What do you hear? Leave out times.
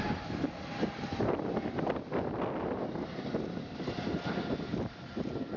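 Boeing 777-300ER's twin GE90-115B turbofans at takeoff thrust as it lifts off and climbs: a loud, continuous crackling jet roar with a faint whine sliding slowly down in pitch.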